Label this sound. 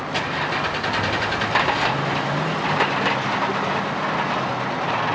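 truck engine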